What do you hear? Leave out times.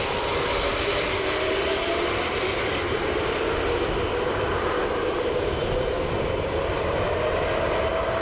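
Airbus A350-900 jet engines (Rolls-Royce Trent XWB turbofans) spooling up for takeoff.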